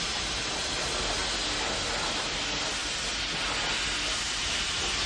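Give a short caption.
Steam locomotive venting steam in a loud, steady hiss.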